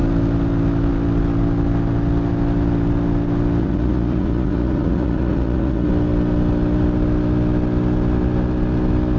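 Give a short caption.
RT250 motorcycle engine running hard at high revs under steady throttle at road speed.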